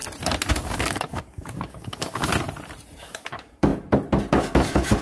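Dry pancake mix being scooped out of a large bag with a glass measuring cup: many quick scrapes and clicks, with a faster run of sharp clicks in the last second and a half.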